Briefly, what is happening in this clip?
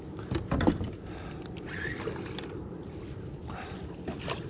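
Water splashing and scattered knocks around a plastic sit-on-top fishing kayak while a hooked snook is fought beside it.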